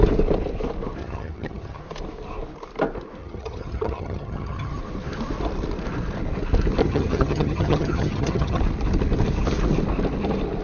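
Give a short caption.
Enduro mountain bike riding over a rough dirt and stone trail: a steady rush of tyre and trail noise broken by frequent sharp knocks and rattles from the bike.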